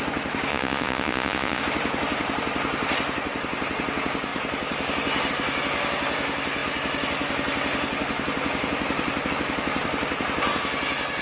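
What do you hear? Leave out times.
Engine-driven circular saw (serkel) running continuously while sawing waru wood, its sound shifting in pitch and loudness as the blade works.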